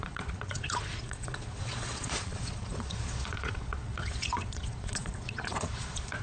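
Small splashes and drips of water in a clear plastic tub as a small plastic L.O.L. Surprise baby doll is dunked and squeezed underwater to fill it so it will spit water. A scattered series of soft splashes and light clicks, one a little louder near the end.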